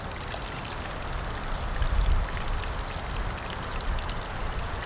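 Steady outdoor hiss with low wind rumble on the microphone, and scattered faint clicks of a steel knife and fork cutting bacon on a wooden board.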